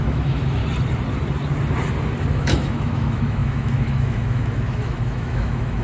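Steady low rumble of a running vehicle, with one sharp click a little under three seconds in.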